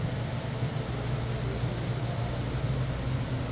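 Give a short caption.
Steady rush of artificial waterfalls spilling into a large indoor aquarium pool, over a steady low hum.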